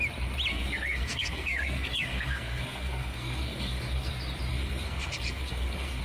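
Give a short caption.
Rushing river water pouring and splashing over rocks, a steady rush with a deep low rumble. Small birds chirp over it.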